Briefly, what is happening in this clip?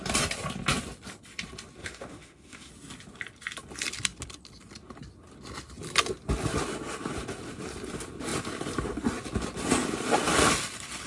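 A cardboard shipping box being opened by hand: irregular tearing, scraping and rustling of the cardboard and its flaps, with sharp snaps now and then.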